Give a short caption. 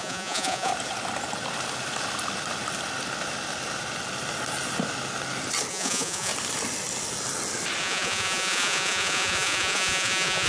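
Burger frying in a cast-iron skillet over a wood campfire.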